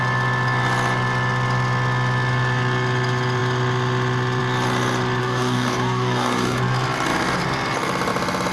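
Diesel fuel-injection pump running on its test bench: a steady mechanical hum with a strong low tone. About six and a half seconds in, the low tone breaks off and the running sound shifts in pitch.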